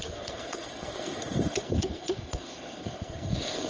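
A glass soju bottle slapped and tapped by hand before opening: sharp clicks, three in quick succession in the first second and four more around two seconds in. Near the end, the liquid sloshes as the bottle is shaken and swirled to spin a vortex inside it.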